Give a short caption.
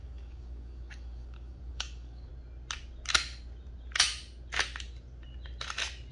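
Irregular metallic clicks and clacks of a Glock pistol being field-stripped by hand: the slide coming off the frame and the barrel and recoil spring being lifted out and set down on a cloth.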